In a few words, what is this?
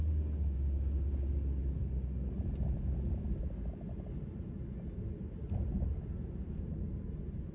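car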